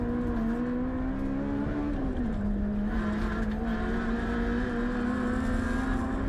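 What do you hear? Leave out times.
Rally car engine under hard driving, heard from inside the cabin.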